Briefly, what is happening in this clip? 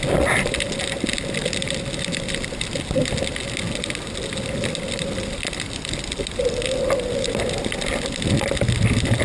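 Muffled underwater sound on a coral reef, picked up through a camera's waterproof housing.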